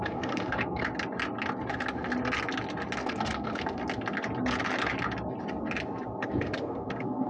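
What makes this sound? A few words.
soap wrapper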